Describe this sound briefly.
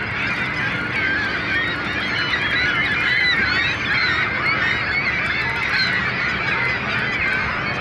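A large flock of waterbirds calling together.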